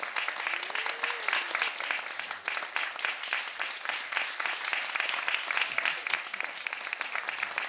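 Audience applauding, many hands clapping densely and steadily, with a short rising-and-falling cheer from a voice about a second in.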